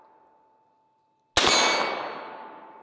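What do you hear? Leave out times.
Single rifle shots from an AR-15 with a 36-inch barrel.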